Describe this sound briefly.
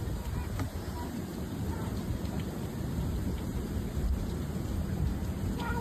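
Storm wind and driving rain: a steady hiss of rain with irregular gusts hitting the microphone.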